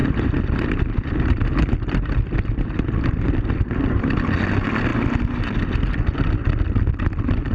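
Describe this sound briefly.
ATV engine running steadily while riding a rough gravel trail, with frequent rattles and knocks from the bumpy ride.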